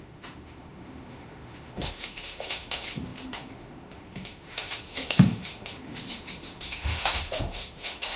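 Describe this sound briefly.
Paws and claws of a dog and a cat scrabbling and tapping on a wooden floor as they play-fight: quick irregular clicks and scuffles.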